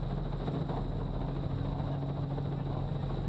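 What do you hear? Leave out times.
Helicopter engine and rotor running steadily, heard from inside the cabin with the doors off, with a deep, even hum.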